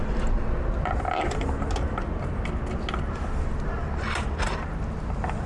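Scattered light clicks and taps of bolts and small metal parts being handled and fitted into a plastic pump manifold block, with one sharper click about four seconds in.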